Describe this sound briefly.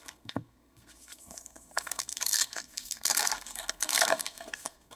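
Foil wrappers of 2017 Topps Gold Label baseball card packs being torn open and crinkled. The sound comes in a string of irregular crackly bursts, the packs being opened one after another.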